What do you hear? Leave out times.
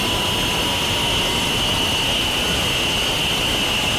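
DeWalt 20V cordless angle grinder with an abrasive wheel cutting into a steel security nut: a loud steady high whine, joined a moment in by the harsh rasp of the wheel biting into the metal. The motor's pitch sags slightly under the load.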